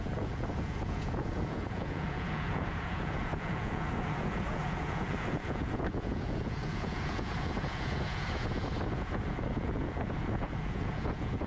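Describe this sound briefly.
Steady wind rushing over the microphone of a camera riding on a racing bicycle at race speed.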